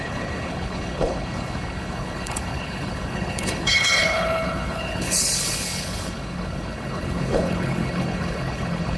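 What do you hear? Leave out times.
Mercedes-Benz truck's diesel engine running steadily.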